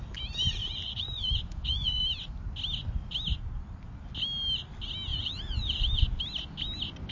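A songbird singing a long run of short, high notes that rise and fall, some held flatter, repeated with little pause, over low rustling of soil being handled.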